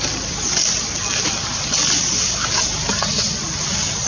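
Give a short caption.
Empty plastic water bottle crackling and clicking as the monkeys grip and tug it.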